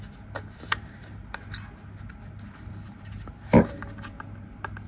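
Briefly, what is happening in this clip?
AA batteries snapped one by one into a plastic battery compartment against its spring contacts, a series of sharp clicks and taps of hard plastic being handled. The toy itself gives no sound: it still isn't working.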